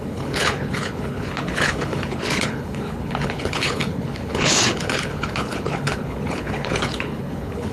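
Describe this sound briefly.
Hands working planner sticker sheets and paper.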